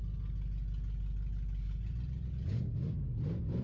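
The 1969 AMC Rebel's 290 V8 runs steadily, heard from inside the cabin. About two-thirds of the way in it is revved up and down several times in quick succession.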